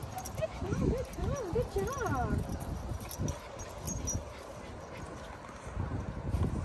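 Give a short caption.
Young terrier puppy whining in short cries that fall in pitch.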